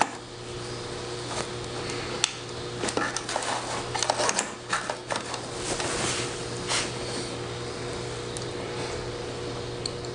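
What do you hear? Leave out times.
Scattered clicks, taps and clatter of hard parts being handled and set against a printer frame, over a steady low hum.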